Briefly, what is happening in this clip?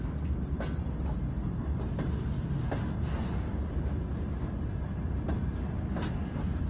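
Freight train of open gondola wagons rolling past close by.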